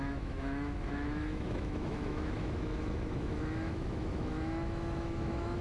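Motorcycle engine under power at speed. Its pitch drops sharply at an upshift right at the start, then climbs slowly and steadily, with heavy wind rush on the microphone.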